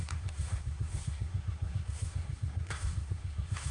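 Welded wire mesh clinking a few times as it is bent over a square steel bar, over a loud, steady, low throbbing hum of a running motor.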